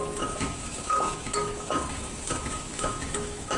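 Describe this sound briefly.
Chopped onion and garlic sizzling in olive oil in a frying pan, stirred with a utensil that clicks and scrapes against the pan: the onion is being sautéed until it browns.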